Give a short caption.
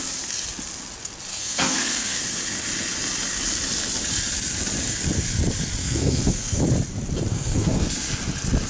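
T-bone steak sizzling on the hot grates of a propane sear box, with occasional clicks and scrapes of a metal spatula and tongs.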